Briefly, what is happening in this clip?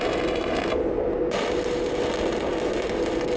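Stick (arc) welding on a steel barrel: the electric arc crackles and sizzles while the electrode burns.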